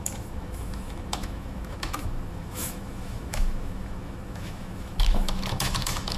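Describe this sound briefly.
Typing on a computer keyboard.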